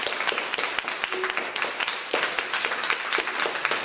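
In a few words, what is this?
audience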